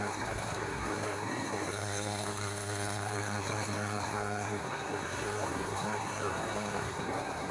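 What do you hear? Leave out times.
Skywalker 1900 RC plane's electric motor and propeller running steadily in flight, with air noise over the on-board camera.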